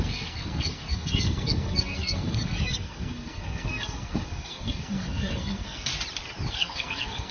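Many birds chirping and calling in short, quick rising and falling notes, over a steady low rumbling noise.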